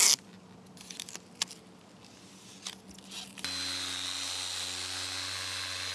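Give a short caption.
Corded dual-action polisher running steadily with a polishing pad on a truck's paint during machine paint correction.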